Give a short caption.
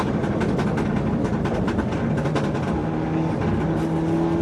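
Mitsubishi Lancer Evo 7's turbocharged 2.0-litre four-cylinder engine accelerating, heard from inside the rally car's cabin.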